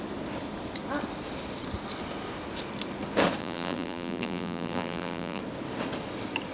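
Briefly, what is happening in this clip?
Increment borer being hand-turned into a standing ash trunk: faint, scattered crunching clicks as the bit bites into the wood.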